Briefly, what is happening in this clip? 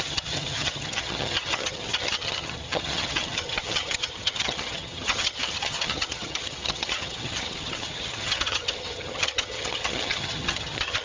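Footsteps crunching through dry fallen leaves, with a metal ladder tree stand rattling and clanking as it is wheeled and dragged along.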